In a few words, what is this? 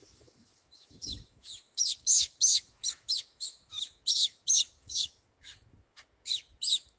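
bird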